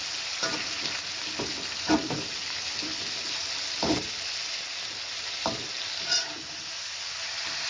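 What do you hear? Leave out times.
Food frying in a pan, with a steady sizzle throughout, while a spatula stirs it, scraping and knocking against the pan many times.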